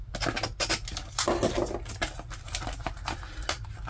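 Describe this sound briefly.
Plastic shrink wrap being slit and peeled off a small cardboard booster box: scattered clicks and taps.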